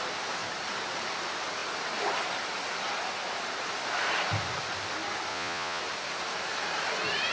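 Steady rush of pool water, with a brief low thump about four seconds in as a polar bear moves a floating plastic barrel in the water.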